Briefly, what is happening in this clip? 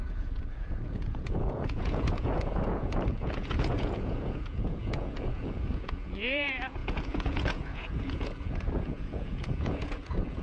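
Mountain bike riding over rough rock and dirt singletrack, heard from a chest-mounted camera. Wind buffets the microphone over the rattle and clatter of the bike and tyres on rock.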